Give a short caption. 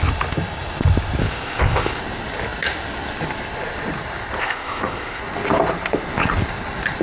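Scattered small clicks, taps and rustles of gloved hands and hand tools working on a car's door wiring harness as the wires of a repair splice are twisted together.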